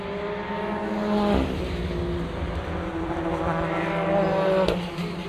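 WTCC touring cars with 1.6-litre turbocharged four-cylinder engines passing at speed one after another through a corner. Each engine note builds and then breaks off sharply as the car goes by, about one and a half seconds in and again about four and a half seconds in.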